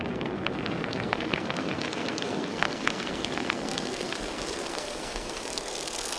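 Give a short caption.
Forest field recording: dense crackling and small clicks over a low rumbling hiss.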